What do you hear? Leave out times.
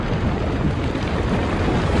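Explosion rumble played in reverse.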